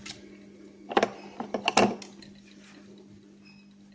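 Hands handling small fishing tackle (hook, monofilament line and a silicone stopper) make a few short clicks and rustles, the loudest cluster about a second to two seconds in. A steady low hum sits underneath.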